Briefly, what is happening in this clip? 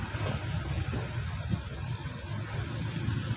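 Steady low rumble and hiss of a moving vehicle.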